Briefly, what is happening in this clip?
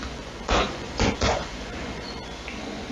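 A few separate keystrokes on a computer keyboard.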